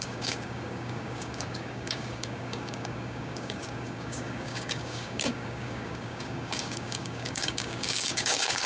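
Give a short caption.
Trading cards being handled, with a few isolated sharp clicks.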